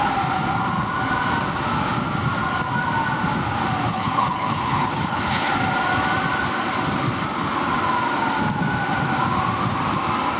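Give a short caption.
Sirens of a fire engine and a ladder truck wailing, several overlapping sweeps rising and falling in pitch, over a steady low rumble of engines and traffic.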